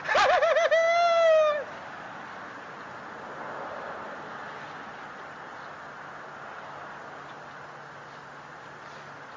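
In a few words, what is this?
traffic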